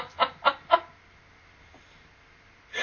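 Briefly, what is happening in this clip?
A woman laughing hard.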